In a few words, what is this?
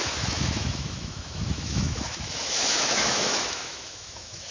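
waves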